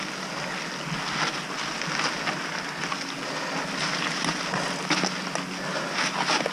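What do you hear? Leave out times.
Cross-country mountain bike rolling over dry dirt singletrack: steady crunch of tyres on loose dirt and small stones, with frequent sharp clicks and rattles from the bike.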